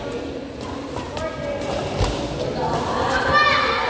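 Indistinct voices echoing in a large indoor sports hall, with a few sharp hits in the middle as a badminton rally gets going.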